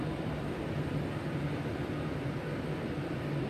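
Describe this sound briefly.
Avanti West Coast Class 390 Pendolino electric train running slowly into the platform and drawing to a stand, a steady rumble.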